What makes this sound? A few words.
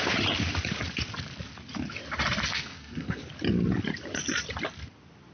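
wild boar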